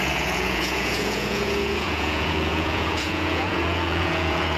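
Diesel tractor engine running steadily at speed, its pitch shifting slightly about two seconds in, with crowd voices behind it.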